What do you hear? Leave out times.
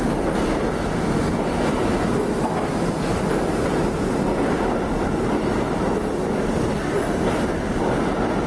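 R68 subway train pulling out of an underground station, its steel wheels running along the rails with a loud, steady rumbling noise.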